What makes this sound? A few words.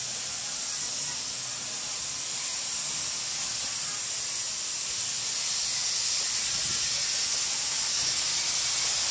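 steam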